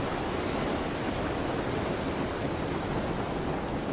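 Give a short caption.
Heavy rain falling steadily, a constant hiss with no letup, with wind on the microphone adding a low rumble.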